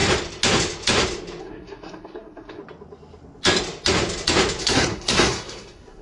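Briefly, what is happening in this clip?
Rapid hammer blows driving a screwdriver used as a chisel or punch into a steel seat bracket clamped in a bench vise, working its pins and welds loose. The blows come in about seven quick bursts of several ringing metal strikes each, with short pauses between.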